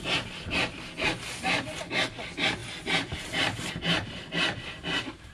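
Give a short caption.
Hand sawing.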